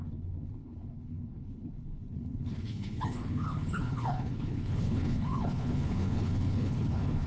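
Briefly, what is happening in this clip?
A puppy whimpering.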